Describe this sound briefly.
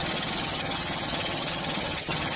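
Power tool working on the rusted rear subframe of a Jeep Patriot to put a small hole in the frame beside a seized subframe bolt's nut.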